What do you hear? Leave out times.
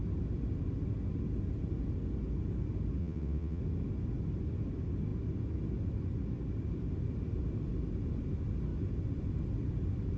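Steady low cabin rumble of a Boeing 737-700 on approach, from its CFM56-7B engines and the airflow, heard inside the cabin over the wing, with a faint steady tone above it. A single brief click comes late on.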